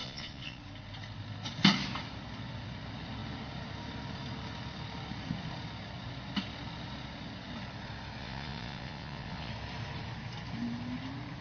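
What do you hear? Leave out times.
Diesel tractor engine running steadily under load while it pulls a forestry plow through the ground.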